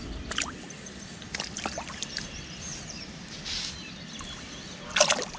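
Shallow river water sloshing and trickling around a large fish held by hand at the bank as it is released, with a louder splash near the end as it swims off.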